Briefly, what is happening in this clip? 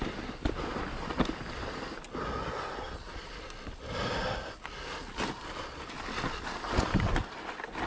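Mountain bike riding down a rough dirt trail: tyres rolling over the ground, with frequent knocks and rattles from the bike over bumps.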